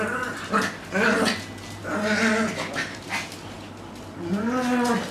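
Small dog giving a string of whining, yowling calls, about five of them, each under a second long, rising and falling in pitch.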